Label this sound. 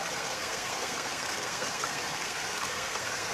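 stream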